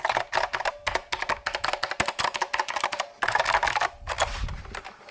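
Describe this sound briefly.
Fast typing on a Keychron C2 mechanical keyboard with tactile brown switches. After a pause with a few knocks as the other keyboard is moved, typing resumes on an Ajazz AK510 retro mechanical keyboard with clicky blue switches.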